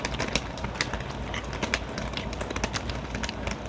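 Mouth crunching of ketchup-flavoured Doritos tortilla chips being chewed, a string of irregular crisp crackles.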